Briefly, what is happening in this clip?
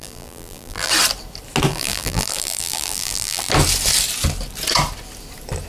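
Plastic shrink-wrap being torn and crinkled off a sealed box of trading cards, with a few sharp knocks as the box is handled.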